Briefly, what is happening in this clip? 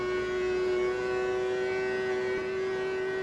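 DeWalt benchtop thickness planer planing a board, its motor and cutterhead giving a loud, steady whine under load.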